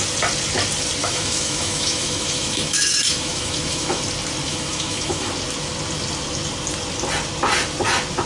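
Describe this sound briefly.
Green chillies, ginger, cumin and asafoetida sizzling in hot oil in a kadai: a tadka being fried, with a metal spoon stirring.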